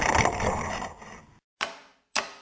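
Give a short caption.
Electric RC truck running flat out on asphalt: motor whine rising and falling with the throttle over tyre noise, with sharp knocks as the truck bounces and tumbles.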